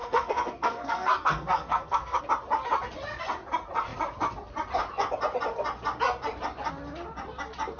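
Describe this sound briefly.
A flock of chickens clucking busily and continuously.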